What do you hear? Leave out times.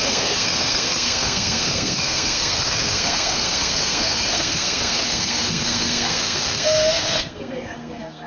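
Miniature live-steam locomotive letting off steam.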